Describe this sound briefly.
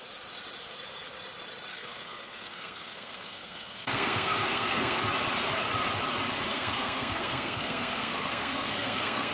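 Horizontal band sawmill running, its band blade cutting through a large log: a steady dense rushing noise over the hum of the mill's motor.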